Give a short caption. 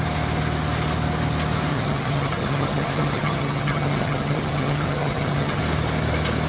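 Tractor engine running steadily, powering a maize thresher.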